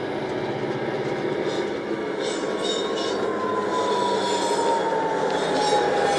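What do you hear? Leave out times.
Class 59 diesel engine sound, an EMD two-stroke V16, played by an OO-gauge model's DCC sound decoder through its small speaker. It runs steadily and grows louder as the model approaches.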